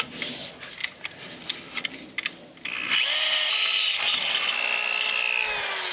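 Electric drill boring a pilot hole through a steel reinforcement plate into the unibody frame rail. At first there is irregular clicking and scraping as the bit bites. About halfway through, the motor settles into a steady whine under load, which cuts off abruptly near the end.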